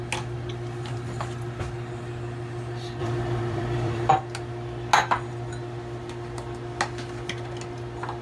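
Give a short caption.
Small cups and glass beakers of pigment emulsion knocking and clinking as they are handled and set on the work surface.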